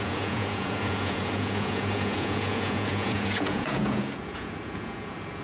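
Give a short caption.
Horizontal metal-cutting bandsaw running, its blade cutting through round titanium bar stock with a steady mechanical hum.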